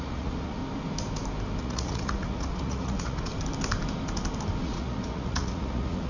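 Typing on a computer keyboard: irregular runs of quick keystrokes, with one sharper key press near the end, over a low steady hum.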